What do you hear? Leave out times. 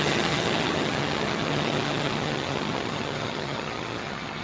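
Sea surf washing on a shore.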